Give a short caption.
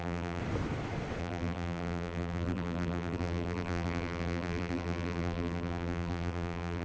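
Steady rush of wind over the microphone of a hang glider in flight, from the airflow at flying speed.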